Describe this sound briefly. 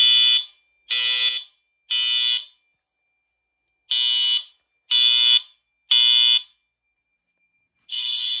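Fire alarm horns sounding the temporal-three evacuation pattern.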